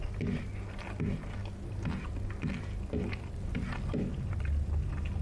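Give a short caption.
Close-miked chewing of a mouthful of rice and fish curry, with many short wet mouth clicks and smacks.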